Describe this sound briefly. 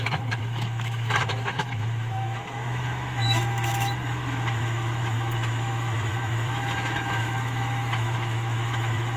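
Komatsu PC75UU mini excavator's diesel engine running steadily under load while it digs, with scattered knocks and clunks from the bucket and soil.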